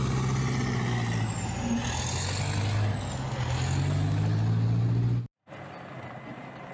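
Eight-wheeled armoured vehicles driving past, the engine running steadily with a high whine that dips and rises in pitch. The sound cuts off suddenly about five and a half seconds in, giving way to quieter vehicle noise.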